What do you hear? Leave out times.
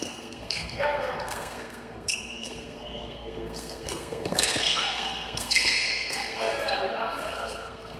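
Floorball play in a gym: sharp clacks of plastic sticks and the hollow ball against the floor and goal, with players calling out, echoing in the hall.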